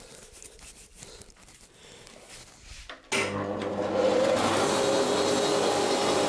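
A Rikon 25-010H planer-jointer is switched on about halfway through. Its motor and cutterhead spin up and then run steadily at speed with a hum of several steady tones, with no wood yet being cut. Before it starts there are only faint handling noises.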